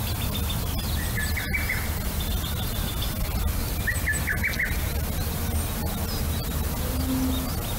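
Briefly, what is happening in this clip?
Lesser cuckoo (hototogisu) calling among the scattered calls and chirps of several other wild birds.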